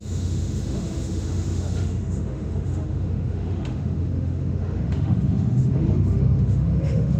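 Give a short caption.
Interior of a single-decker bus on the move.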